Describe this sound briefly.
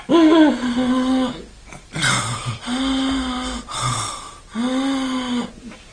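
A man whose lungs are ruined by chemical weapons coughs and groans in labored fits, several times over, his breath strained and wheezing.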